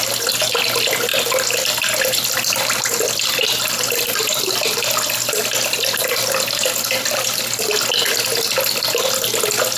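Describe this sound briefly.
A thin stream of water falling from an outlet pipe into the water, a steady splashing trickle.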